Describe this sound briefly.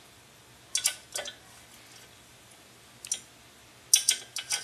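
Metal-on-metal clicks and clinks from hand work with an Allen wrench at a motorcycle's swingarm spool sitting in an aluminium paddock-stand cradle: scattered single taps.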